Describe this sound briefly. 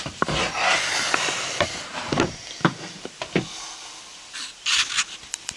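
Handling noise of a camera being adjusted and repositioned.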